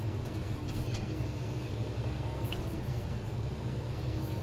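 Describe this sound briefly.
Excavator's diesel engine running steadily under working load, heard from inside the cab as a constant low drone, with a thin higher tone that comes and goes as the arm and bucket move.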